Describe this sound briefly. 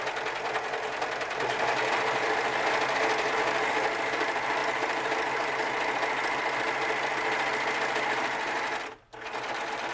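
Singer ProFinish 14CG754 serger starting up at slow speed and stitching along a fabric edge, running steadily with a dense mechanical whirr.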